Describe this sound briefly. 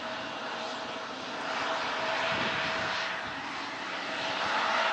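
Airbus A330-243's Rolls-Royce Trent 772 turbofans running at taxi power as the airliner rolls past.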